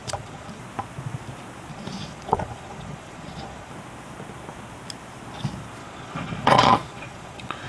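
Small clicks and taps of fly-tying tools and the vise being handled: a few faint scattered clicks, a sharper one about two seconds in, and a short louder rustling clatter about three-quarters of the way through.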